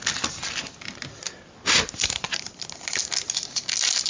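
Foil trading-card pack wrapper crinkling as it is handled and torn open, with one sharp rip about halfway through and denser crinkling near the end.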